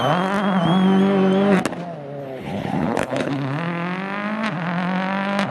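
Rally car engine accelerating hard, its pitch climbing through each gear and dropping back at every upshift. It breaks off about two seconds in and comes back quieter and rising again, with a few sharp cracks.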